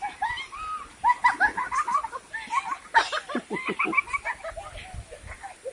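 High voices squealing and shouting in many short overlapping cries, busiest in the middle.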